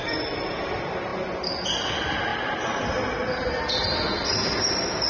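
Athletic shoes squeaking on a sports hall floor during play: several short high squeaks, some starting or ending as others stop, over a steady hall murmur.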